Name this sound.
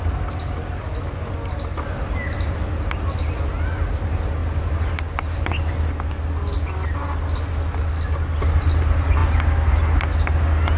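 insects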